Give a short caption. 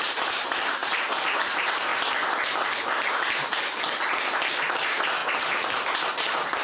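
Small audience applauding.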